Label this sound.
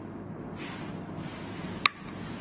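kitchenware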